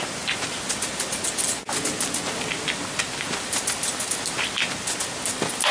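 Aerosol spray can of clear coat spraying in short hissing bursts, with faint clicks and taps, and a sharper knock near the end as the can is set down on the table.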